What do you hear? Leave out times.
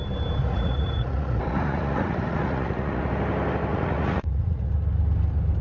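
Truck engine running just after the key is turned.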